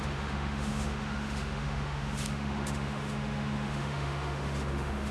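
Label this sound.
engine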